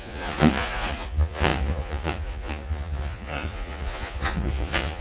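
Irregular soft knocks and rustling as foam bed cushions in a boat's cabin are gripped and shifted by hand, over a steady low rumble.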